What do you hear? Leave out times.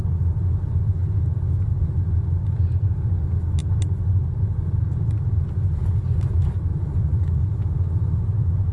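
Steady low rumble of a car's engine and tyres heard from inside the cabin while driving, with a few faint clicks.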